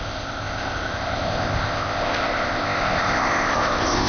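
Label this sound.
car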